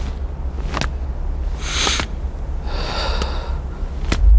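A few soft, widely spaced footsteps and two breathy exhales from a person creeping through a quiet room. A low rumble swells in near the end.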